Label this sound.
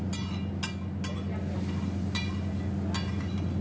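spatula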